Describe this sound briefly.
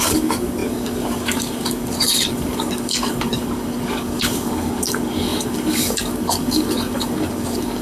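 Close-miked eating sounds of people chewing chicken and rice by hand: scattered wet smacks and clicks of mouths and fingers over a steady low hum.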